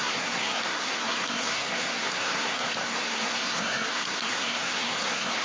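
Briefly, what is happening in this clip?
Model train rolling past on its track: a steady hiss of wheels on the rails.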